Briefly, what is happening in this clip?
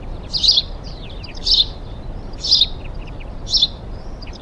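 Small songbirds calling.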